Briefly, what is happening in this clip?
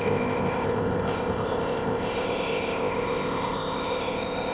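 Laguna 1412 bandsaw running with a steady hum while its blade cuts through MDF as the workpiece is fed along a template rub jig.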